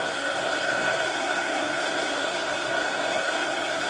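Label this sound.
heat gun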